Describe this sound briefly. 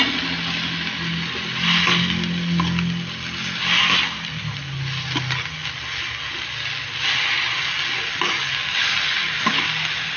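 Bean sprouts and fried tofu sizzling in a wok as they are stir-fried.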